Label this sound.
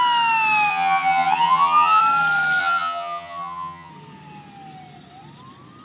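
fire truck siren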